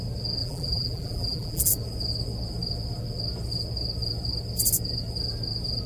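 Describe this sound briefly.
Cricket chirping.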